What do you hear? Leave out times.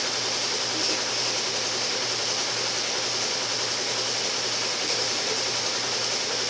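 Steady machine noise: a constant whoosh with a low hum underneath, unbroken throughout.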